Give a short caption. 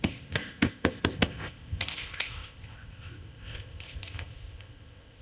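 Hatchet head hammering wooden stakes into sandy ground.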